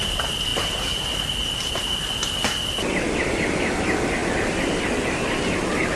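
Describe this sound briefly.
Outdoor bird ambience with a steady high-pitched tone and scattered soft clicks.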